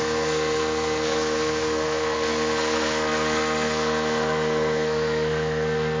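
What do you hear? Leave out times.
Outboard motor pushing an inflatable boat, running at a steady pitch with a constant drone.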